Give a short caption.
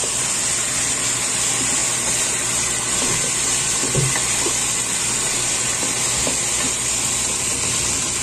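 Chicken pieces and potato cubes sizzling steadily in hot oil in a pot, stirred with a spatula that knocks and scrapes lightly against the pot.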